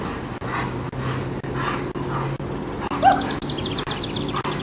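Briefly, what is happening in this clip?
Two Boerboel dogs playing rough together: a run of short noisy breaths and scuffles.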